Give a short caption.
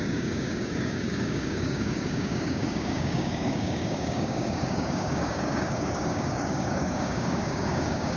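Muddy floodwater pouring over a mill dam's spillway and rushing downstream, a steady, unbroken rush of water. The creek is in flood after heavy rain.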